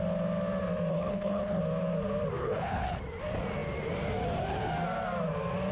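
Five-inch FPV racing quadcopter's motors (2207 1800kv, Nazgul 5043 props) whining loudly over wind rush, heard from the onboard camera. The pitch swings with throttle, dropping and then climbing sharply about two and a half seconds in as the quad dives down to skim the road.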